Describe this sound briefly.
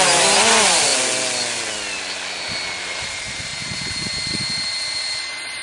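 Hubsan X4 Pro H109 quadcopter's motors and propellers buzzing as it comes down and hovers close, the pitch shifting up and down with the throttle.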